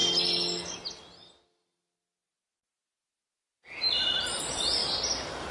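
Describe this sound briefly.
Birds chirping over a faint hiss.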